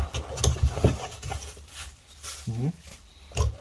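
Cardboard box being handled and opened by hand: scraping and knocks of the cardboard, with a short pitched sound that bends in pitch near three seconds in.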